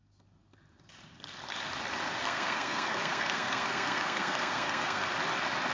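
Audience applauding in a concert hall: it begins faintly about a second in, after a brief hush at the end of the piece, and swells within a second to steady, full applause.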